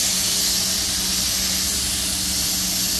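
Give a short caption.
Air spray gun hissing continuously as it sprays chrome paint.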